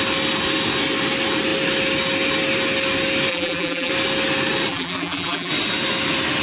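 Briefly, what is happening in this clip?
Mini shop vac switched on.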